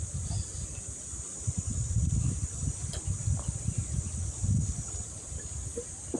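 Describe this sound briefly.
A steady high-pitched insect drone runs throughout, under repeated close-up chewing and mouth noises of someone eating.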